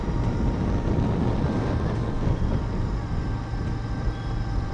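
Vehicle under way on the road: steady engine, tyre and wind noise.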